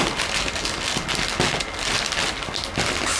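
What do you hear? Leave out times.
Plastic wrapper of a Calciatori Adrenalyn XL trading-card megapack crinkling and rustling as it is handled and unwrapped, with irregular sharp crackles.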